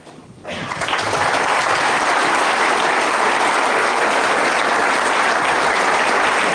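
Audience clapping, starting about a second in after a brief quiet and then going on steadily.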